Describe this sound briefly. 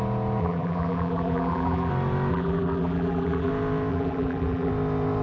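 Yamaha MT-10's crossplane inline-four (CP4) engine pulling through its mid range, heard from the rider's seat.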